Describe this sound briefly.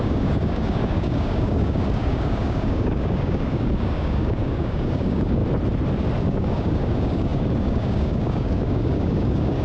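Steady wind rumble on the microphone of a camera on a moving car, mixed with road and vehicle noise.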